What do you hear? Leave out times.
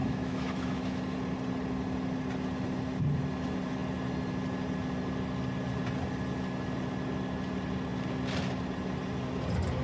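Side-loading recycling truck's engine idling steadily, with scattered sharp knocks from recyclables and bins handled at the side hopper.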